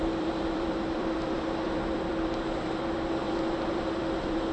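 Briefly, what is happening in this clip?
Steady mechanical drone with a constant two-tone hum from a parked Boeing 737-800 at its stand and the ground power unit cabled to its nose.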